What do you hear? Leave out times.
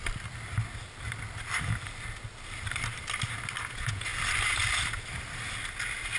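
Skis scraping and swishing over snow in a series of turns: about six irregular louder bursts of hiss over a steady low rumble.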